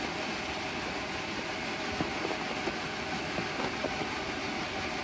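A steady, even hiss of background noise, with a few faint light clicks around the middle.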